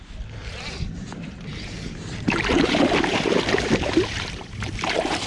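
Hooked sea trout thrashing at the surface close by: light water movement at first, then loud, continuous splashing from about two seconds in.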